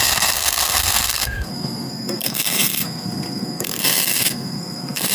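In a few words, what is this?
welder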